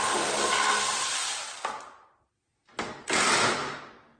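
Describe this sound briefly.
Cordless drill driving bolts out of a garden tractor while the fuel tank is being removed.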